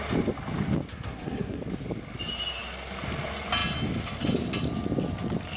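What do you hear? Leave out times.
Keihatsu KH921C 20-ton hydraulic excavator's diesel engine running steadily as the machine works.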